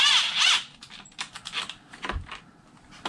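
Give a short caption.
Small cordless power driver running screws into the RC truck's steering servo mount.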